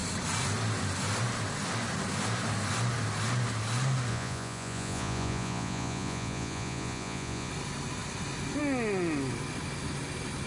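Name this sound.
car engine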